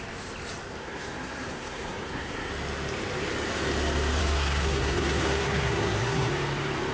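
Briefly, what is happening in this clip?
A motor vehicle passes on the street.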